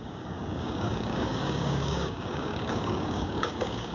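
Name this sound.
traffic and train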